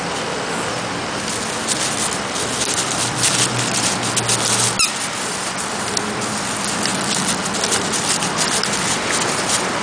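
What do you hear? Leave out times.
A puppy's squeaky rubber ball squeaks in short sharp bursts.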